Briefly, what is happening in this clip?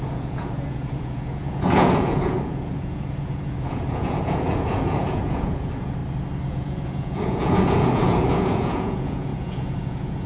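Heavy diesel engine idling steadily.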